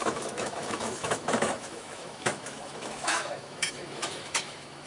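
Scattered clinks and knocks of crockery being handled, several close together in the first second and a half, then single ones every half second or so.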